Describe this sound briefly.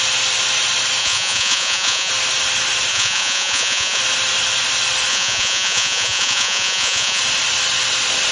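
Flat hand file rubbing steadily against a brass slug spinning in a chuck, over the steady hum of the small motor that drives it.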